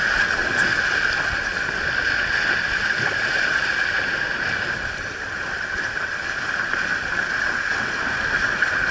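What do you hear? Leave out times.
Water rushing and slapping against a windsurf board's hull as it sails fast across a lake, heard from a camera mounted on the rig, with a steady hiss underneath.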